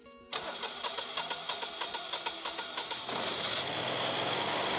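Propane whole-house standby generator engine starting up with a rapid, even pulsing. About three seconds in it changes to a louder, steady run with a faint rising whine.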